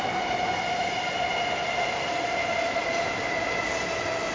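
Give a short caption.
N700S shinkansen trains on elevated track.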